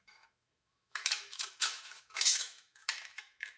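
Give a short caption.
Scissors cutting through a thin aluminium drink can, the sheet metal crinkling, in a series of bursts with short pauses between them.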